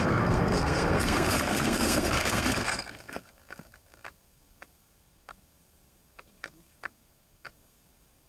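R-Planes Pioneer FPV model plane coming down in snow, heard from its onboard camera: rushing air, then a run of sharp knocks and scraping as it hits and slides through the snow. The noise stops suddenly about three seconds in, leaving near silence with a few faint ticks.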